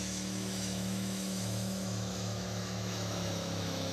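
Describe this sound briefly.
Diesel engine of a pulling truck running hard under load as it drags the weight sled down the track, a loud, steady engine note.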